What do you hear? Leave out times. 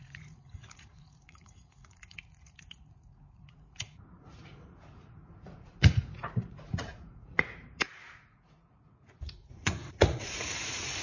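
Kitchen cooking sounds in quick succession: faint crackling of chicken frying in a pan, a run of knife knocks on a cutting board.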